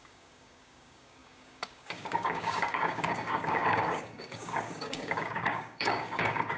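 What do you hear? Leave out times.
Pestle grinding a wet paste of herbs, chili and olive oil in a stone mortar.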